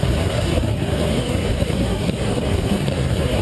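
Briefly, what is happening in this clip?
Honda VFR800 motorcycle cruising at steady speed: a constant rush of wind and road noise on a camera mounted low by the front wheel, with the bike's V4 engine running underneath.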